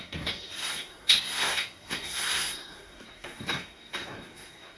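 A long-handled broom brushing over a wooden floor in three short strokes, then a few light knocks and clicks.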